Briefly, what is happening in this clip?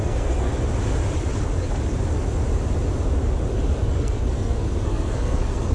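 Sea surf breaking and washing over a rocky shoreline, with wind buffeting the microphone: a loud, steady rush that is heaviest in the low rumble.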